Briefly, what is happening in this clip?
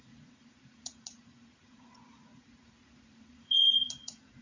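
Computer mouse clicks.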